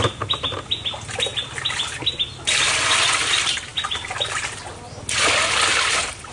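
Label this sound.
pouring water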